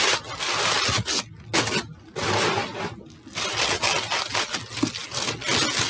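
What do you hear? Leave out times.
Tissue paper rustling and crinkling as a wrapped gift is pulled open by hand, in a run of bursts broken by short pauses.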